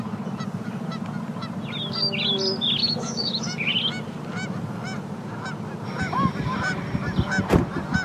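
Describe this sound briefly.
Geese honking in short bursts of calls, two bursts.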